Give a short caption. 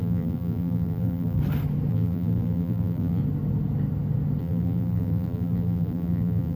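Glassworking bench torch burning steadily, a low even rumble.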